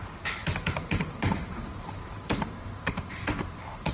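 Laptop keyboard keys tapped about ten times at an uneven pace, in small clusters, as a card number is typed in.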